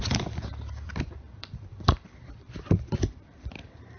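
Hands handling a torn-open Pokémon trading card booster pack and its cards: a short rustle of the foil wrapper, then a few light clicks and taps, the sharpest about two seconds in.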